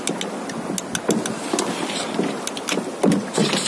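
Scattered light clicks and knocks of gear being handled on a small fishing boat, with a louder knock about three seconds in.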